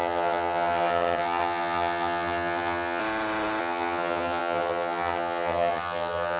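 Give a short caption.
Two-stroke chainsaw in a chainsaw mill running at full throttle while ripping a log lengthwise into slabs.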